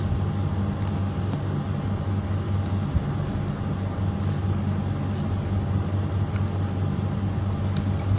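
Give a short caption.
A steady low hum with a faint steady tone above it, under scattered faint crinkles and ticks of folded paper and craft wire being handled.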